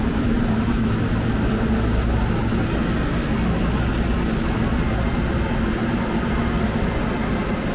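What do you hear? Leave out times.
Steady city street noise at night: a low rumble of vehicle traffic with a constant hum underneath.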